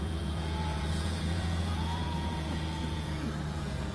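Steady low mechanical drone.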